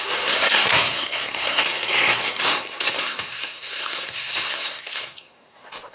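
Plastic bag crinkling and paper banknotes rustling as a pile of cash is tipped out and spread by hand, with a loud crackle about a second in; it stops shortly before the end.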